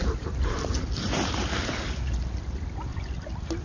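Shallow creek water flowing and trickling, with a brief harsh burst of noise about one and a half seconds in and a few light clicks.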